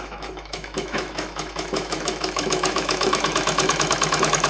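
Black domestic straight-stitch sewing machine stitching at an even pace, its needle mechanism ticking rapidly and regularly. It is softer for about the first second, then runs steadily.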